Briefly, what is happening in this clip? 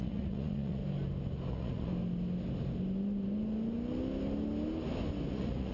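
Chevrolet C5 Corvette Z06's LS6 V8 engine under hard acceleration on an autocross run. The revs climb and fall back repeatedly between bursts of throttle and lifts for corners.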